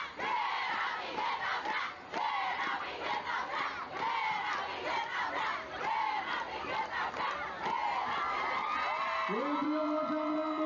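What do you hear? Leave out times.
A group of women shouting a rhythmic yel-yel cheer chant into microphones, with sharp percussive hits in time with it and a crowd behind.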